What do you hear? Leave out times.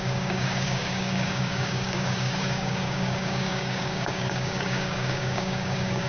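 Tomato chutney simmering and sizzling in a non-stick frying pan as it cooks down until the oil separates: a steady hiss over a steady low hum.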